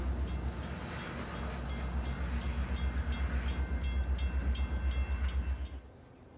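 A GO Transit MP40PH-3C diesel locomotive pushing at the rear of a passenger train, its engine rumbling low as it pulls away from the crossing. A grade-crossing bell rings rapidly over it. Both cut off suddenly near the end.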